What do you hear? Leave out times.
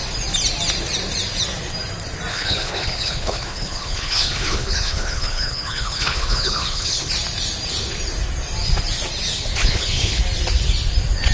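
Birds chirping and calling.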